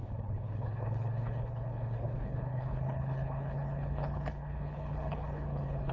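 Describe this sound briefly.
UTV engine running at low speed as the side-by-side rolls up to a stop.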